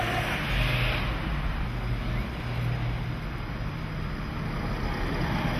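Road traffic: a steady low rumble of passing vehicles with a hiss over it.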